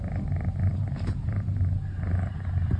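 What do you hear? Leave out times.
Kitten purring steadily while being stroked: a low, even, motor-like purr.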